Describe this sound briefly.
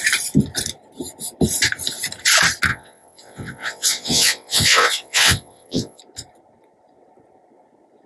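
Paper and card being handled on a cutting mat: quick rustles and light taps in two bursts.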